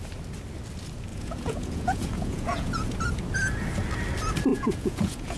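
Four-week-old Corgi x Sheltie puppies whimpering, with small high squeaks scattered through and a few short, falling whines close together about four and a half seconds in. Light scuffling of paws on wooden boards.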